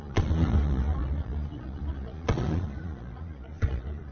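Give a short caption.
Aerial firework shells bursting overhead.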